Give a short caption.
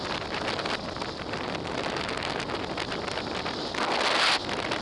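Wind rushing over the microphone of a camera on a motorcycle riding at highway speed, with engine and road noise underneath.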